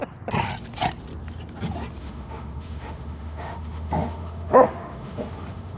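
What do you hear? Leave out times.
A dog barking in short, scattered barks.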